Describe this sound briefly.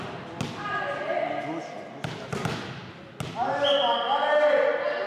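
A volleyball being bounced and struck in a sports hall.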